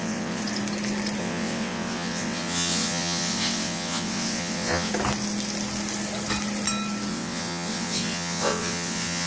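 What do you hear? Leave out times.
Garlic, onions and chicken sizzling in hot oil in a metal wok as a spatula stirs them, with frequent short clicks and scrapes of the spatula against the pan.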